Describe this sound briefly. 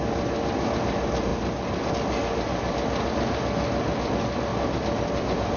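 EMD GP9 diesel-electric locomotive's 16-cylinder 567 engine running steadily under way, heard from inside the cab with a steady humming tone. The rumble of the wheels on the rails runs beneath it.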